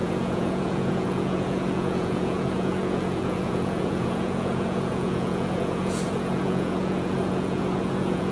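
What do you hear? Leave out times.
A steady, unchanging machine drone with a low hum, like a motor running.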